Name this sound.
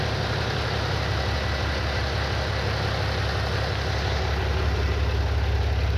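diesel engine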